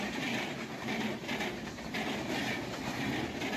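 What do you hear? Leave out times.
Bangladesh Railway diesel locomotive approaching.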